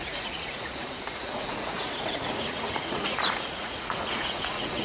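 Outdoor mountain-slope ambience: an insect chirping in a fast, even pulse that starts about two seconds in, over a steady background hiss, with a few short faint chirps.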